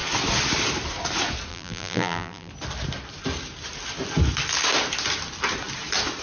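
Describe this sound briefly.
Packaging being opened and handled as a faucet is unpacked: rustling and crinkling.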